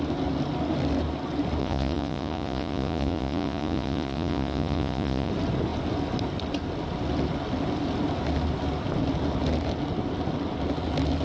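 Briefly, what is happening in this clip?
Steady rush of wind and road noise on a bike-mounted action camera's microphone while riding a road bike at about 35 km/h, with a few sharp clicks scattered through it.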